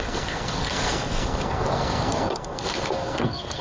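Steady outdoor background noise, with a few sharp clicks and knocks in the second half as a gloved hand works the car's rear door handle.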